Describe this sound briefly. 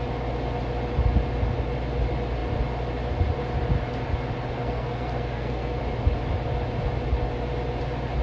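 A steady machine hum with several fixed tones, with irregular low thuds now and then.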